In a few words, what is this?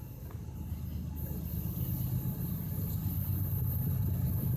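train horn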